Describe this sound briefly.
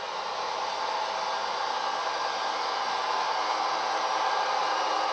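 Soundtraxx Econami sound decoders in HO-scale Athearn SD40-2 models playing a steady diesel locomotive engine sound through small sugar cube speakers.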